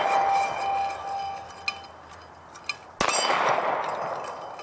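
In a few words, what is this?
pistol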